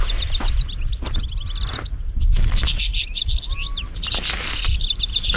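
Small songbird calling: repeated short runs of quick, high chirps, with a couple of brief whistled notes between them.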